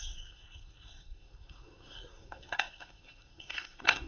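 A few sharp metallic clinks, the loudest about three and a half seconds in and followed by a brief ringing tone, as metal pieces are handled and knock together in a machine shop.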